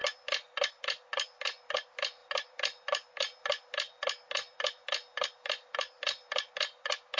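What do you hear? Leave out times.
Stopwatch-style clock ticking: a rapid, even train of sharp ticks that keeps a steady pace.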